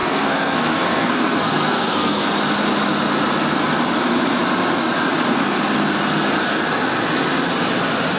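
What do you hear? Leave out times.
Forced-draught burner on a fire-tube steam boiler firing, its fan and flame making a loud, steady rushing noise with a faint high whine and a low hum underneath.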